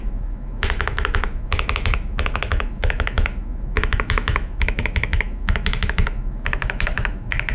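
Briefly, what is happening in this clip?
Typing on a MODE Eighty mechanical keyboard with lubed Lil' Tykes switches, an aluminium plate and GMK keycaps.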